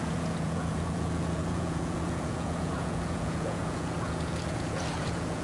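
Low, steady drone of a passing bulk carrier's engine, a continuous hum that weakens near the end.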